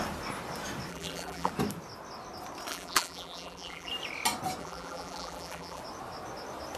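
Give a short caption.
A metal spatula scraping and clinking against metal cookware, with a few sharp clinks standing out. Behind it runs a steady, fast, high insect trill, with a few short falling chirps now and then.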